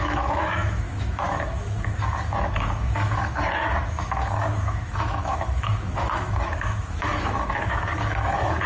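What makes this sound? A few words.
spoon stirring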